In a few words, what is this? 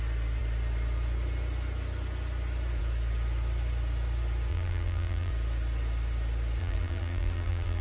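car engine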